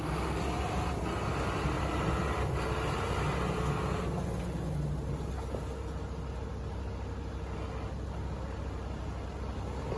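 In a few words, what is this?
tractor engine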